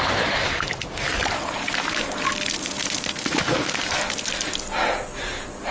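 Thick wet mud sloshing and squelching as hands knead it, then a run of sharp wet slaps and splats as handfuls of mud are thrown onto a wattle wall.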